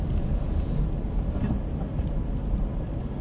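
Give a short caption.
Blizzard wind buffeting the microphone.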